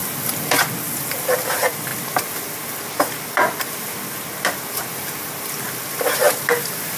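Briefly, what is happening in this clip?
Green vegetables sizzling as they are stir-fried in a nonstick wok-pan.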